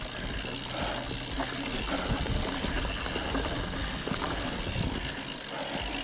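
Mountain bike rolling along a dirt trail: wind buffeting the microphone, tyre rumble on the ground, and the bike knocking and rattling over bumps.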